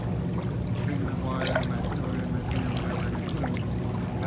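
Small waves lapping on a sandy lakeshore, over a low steady hum, with faint distant voices.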